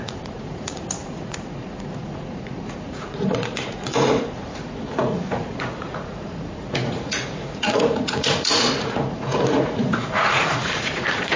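Plastic Lego bricks clicking and clacking as they are handled and pressed together on a model car. There is a sharp click about four seconds in and a flurry of clicks around nine seconds, followed by a second or so of scraping and rustling.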